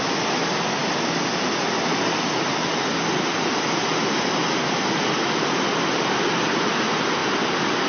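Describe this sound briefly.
Swollen mountain river in flood: fast, muddy water rushing and churning over stones and boulders, a steady hiss with no change.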